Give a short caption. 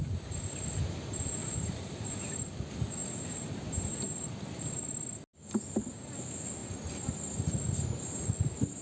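Insects trilling in the mangroves.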